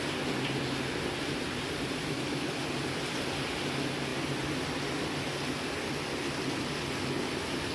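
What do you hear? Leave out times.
Heavy downpour of rain: a loud, steady, dense hiss of rain falling on the roof, trees and ground.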